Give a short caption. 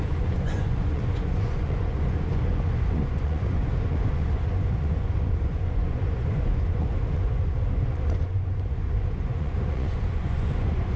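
Steady, loud wind rush buffeting the microphone of a camera riding on a racing bicycle at speed.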